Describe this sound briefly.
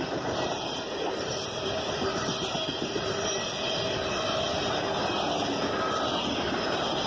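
Freight cars of a passing train rolling by on steel wheels: a steady noise of wheels on rail, with faint clicks as the wheels pass over the rail joints.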